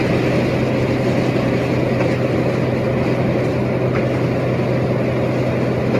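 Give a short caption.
Truck cab at highway cruising speed: a steady engine drone with road and tyre noise from a wet road.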